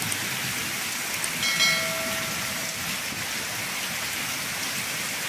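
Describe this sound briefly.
Heavy tropical downpour in strong wind, rain beating steadily on foliage and the roof with water streaming off the eave.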